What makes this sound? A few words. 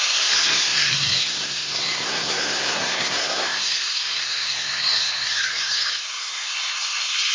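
angle grinder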